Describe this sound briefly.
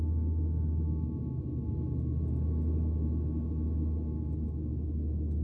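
Airliner cabin noise on final approach with the landing gear down: a loud, steady rumble of engines and airflow, with two faint steady tones above it.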